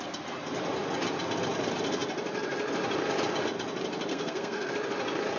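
A small engine running close by with a fast, steady knocking rattle, over general street noise.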